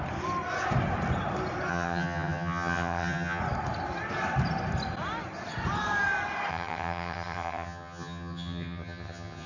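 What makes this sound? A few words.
basketball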